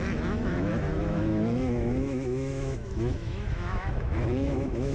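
A motocross bike engine revving hard under the rider. Its pitch climbs and falls with throttle and gear changes, drops off briefly about three seconds in, then climbs again.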